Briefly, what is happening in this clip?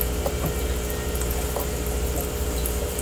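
Room tone: a steady low hum with a few faint, scattered small clicks.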